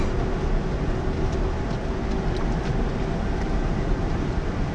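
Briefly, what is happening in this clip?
Steady drone of a delivery truck's engine and tyres at motorway speed, heard from inside the cab.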